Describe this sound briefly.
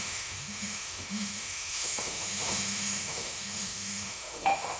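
Hot butter-and-flour roux sizzling steadily in a nonstick frying pan as a wooden spatula stirs it and milk is poured in to start a white sauce, with a couple of light taps of the spatula against the pan.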